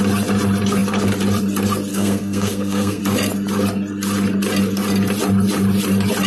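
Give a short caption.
LG HB-152CE bread maker kneading dough: its motor runs with a steady low hum, under a fast, uneven rattle from the paddle and the dough ball turning in the pan.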